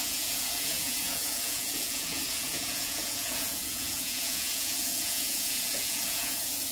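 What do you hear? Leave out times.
Sliced yellow cucumber stir-frying in a steaming pan, a steady hiss and sizzle as it is stirred with a wooden spoon.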